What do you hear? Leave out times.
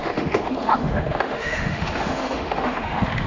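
Mountain bike being ridden on a dirt trail: a steady rush of wind and tyre noise with frequent knocks and rattles as the bike runs over rough ground.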